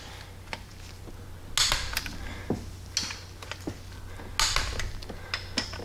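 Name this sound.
torque wrench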